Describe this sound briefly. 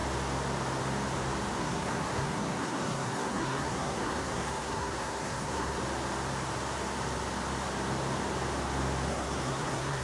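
Steady hiss of room and recording noise.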